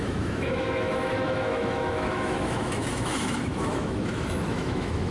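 Double-stack container freight train passing close by: the loud, steady noise of its wheels and well cars running over the rails. A train horn sounds for about two seconds near the start.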